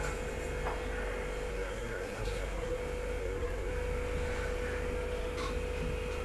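Steady low electrical hum with a single steady higher tone over faint background noise: room tone with no speech.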